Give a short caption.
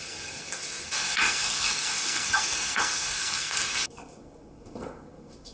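Several sharp clicks and knocks.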